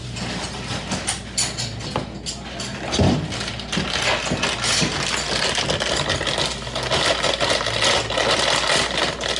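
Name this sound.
plastic bag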